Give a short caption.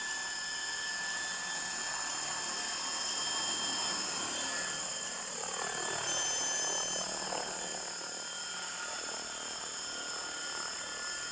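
Frenzy 600E electric RC helicopter on a 5S battery hovering: the steady whine of its electric motor, heard as several steady high tones, over the whir of the rotor blades.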